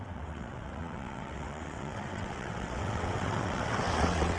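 A car driving past close by, its tyre and engine noise swelling to a peak near the end and then starting to fade, over a steady low traffic rumble.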